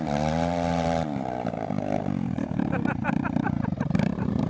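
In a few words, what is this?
go-kart engine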